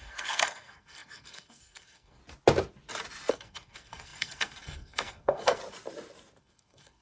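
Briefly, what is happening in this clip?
Paper rustling and crackling in irregular bursts as a scored sheet is folded and creased by hand into a small box.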